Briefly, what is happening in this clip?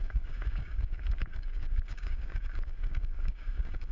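Mountain bike rattling and clattering down a rough dirt downhill trail, with wind buffeting the camera microphone.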